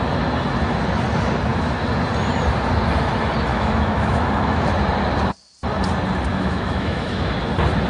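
Steady outdoor city ambience of road traffic, a continuous low noise, broken by a brief gap of silence a little past halfway.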